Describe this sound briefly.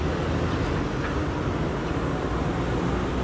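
Street traffic noise at a city intersection: a city bus drives across and away, with cars passing, a steady low rumble throughout.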